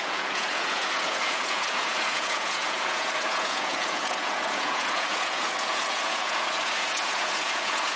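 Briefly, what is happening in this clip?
Vogelsang XRipper twin-shaft grinder running under load as it shreds meat, a steady loud mechanical rush mixed with shredded meat falling from its outlet.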